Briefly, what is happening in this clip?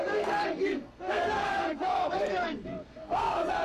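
A crowd of protesters shouting slogans in unison, with fists raised. The chant comes phrase after phrase, with short breaks between the phrases.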